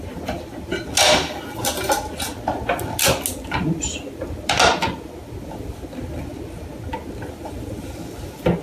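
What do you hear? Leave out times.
Slip-joint pliers gripping and turning the new flush-valve nut on the underside of a porcelain toilet tank as it is tightened: irregular clusters of clicks, knocks and scrapes.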